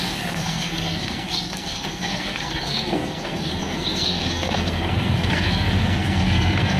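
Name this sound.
motor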